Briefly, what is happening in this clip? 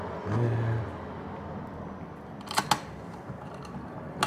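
Small sharp metallic clicks of a screwdriver working screws on a graphics card.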